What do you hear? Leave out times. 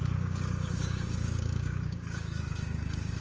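Tractor engine running steadily under load as it pulls a disc plough through the soil, slowly growing fainter as it moves away.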